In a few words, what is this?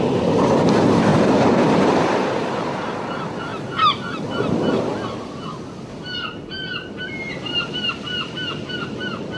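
water and birds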